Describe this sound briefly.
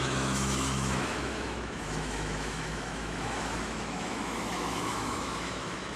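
Heavy diesel engine idling steadily.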